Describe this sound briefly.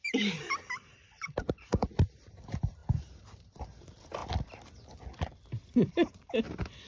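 Young puppy chirping in many short, high-pitched squeaks and whimpers while stuck below a step too high for it to climb.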